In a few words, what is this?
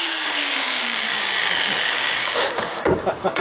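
power tool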